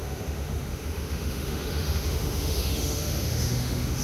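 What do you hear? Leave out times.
Cars, SUVs and pickups driving slowly past one after another, a steady low engine and tyre rumble.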